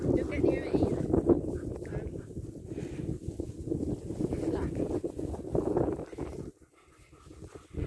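Dogs playing, with low growling vocal sounds over rustling. It dies down suddenly about seven seconds in, leaving a few brief sounds.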